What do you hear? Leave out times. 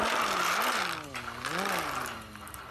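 A buzzing, engine-like 'brrrm' made by a voice, the kind of noise made while pushing a toy truck.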